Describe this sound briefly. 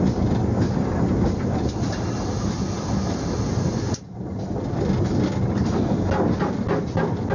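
A GWR 57xx 0-6-0 pannier tank steam locomotive running, heard from its footplate: a steady rhythmic clatter of the engine and wheels working, with steam hissing.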